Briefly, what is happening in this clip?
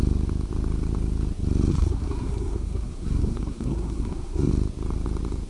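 Kitten purring steadily as it is petted.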